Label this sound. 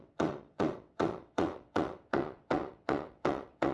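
wood knocking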